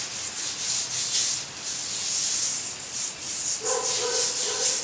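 Fingertips rubbing a gritty olive oil and baking soda paste over facial skin in a massaging motion: a soft, faint scratchy rubbing in repeated strokes. About four seconds in, a faint pitched whine joins for about a second.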